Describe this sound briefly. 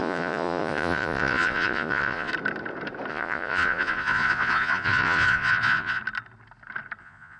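Airflow buffeting the microphone of a hang glider's wing-mounted camera during the low final approach, with many sharp crackles.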